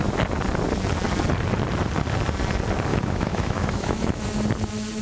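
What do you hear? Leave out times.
DJI F550 Flamewheel hexacopter's motors and 10x4.5 APC propellers humming steadily in flight, heard through the onboard GoPro, with wind buffeting the microphone.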